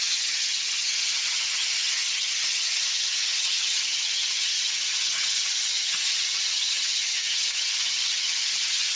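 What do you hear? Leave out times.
Mackerel steaks sizzling steadily in hot coconut oil in a pan.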